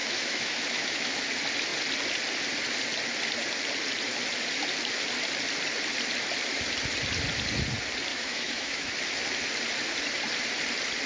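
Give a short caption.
A shallow river running steadily over rocks, low after a three-month dry season.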